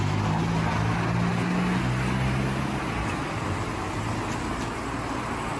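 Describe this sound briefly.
Road traffic passing close by.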